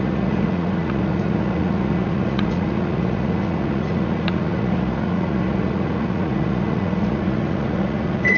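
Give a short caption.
LG microwave oven.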